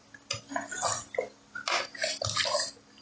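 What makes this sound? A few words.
sizzling food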